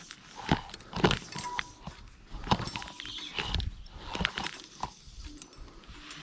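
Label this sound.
fishing reel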